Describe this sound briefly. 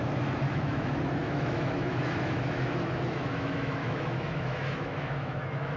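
A field of dirt modified race cars at full racing speed, their V8 engines blending into one loud, steady drone of many engines at once.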